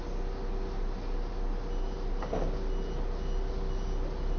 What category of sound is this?
Soundscapes > Urban